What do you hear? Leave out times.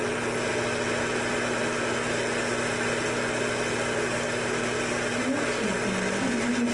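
Steady low electrical hum with an even fan-like hiss, the constant running noise of equipment in a small exam room.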